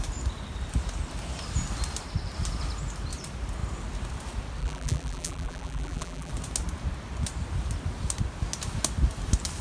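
Wood campfire of dry split hazel crackling, with scattered sharp irregular pops, over a low wind rumble.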